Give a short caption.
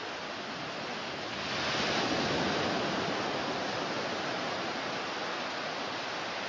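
Waves washing on a beach.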